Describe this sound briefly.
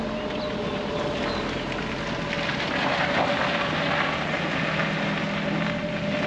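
A vehicle engine running.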